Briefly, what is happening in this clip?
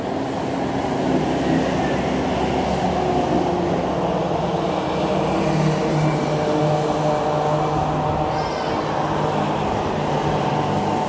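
Motor vehicles of a motorcade driving past.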